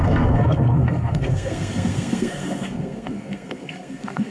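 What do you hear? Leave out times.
A scuba diver breathing underwater through a regulator.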